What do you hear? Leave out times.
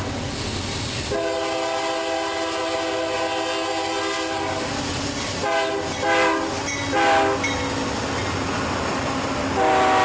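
Union Pacific diesel freight locomotives blowing a multi-chime air horn in a pattern of long, long, short, long, the grade-crossing signal, as the train comes up and passes, over the steady rumble and clatter of the engines and freight cars.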